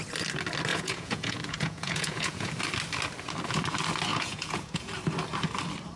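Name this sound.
plastic bag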